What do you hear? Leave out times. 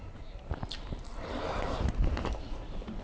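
Close-miked eating sounds: chewing and wet mouth clicks, with fingers squishing and mixing rice and dal against a steel plate.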